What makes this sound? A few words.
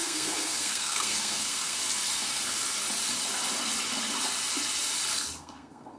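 water tap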